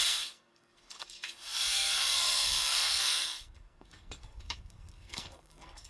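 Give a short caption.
Handheld power tool cutting through steel rebar.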